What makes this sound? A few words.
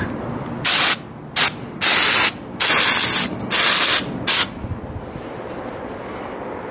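spray paint can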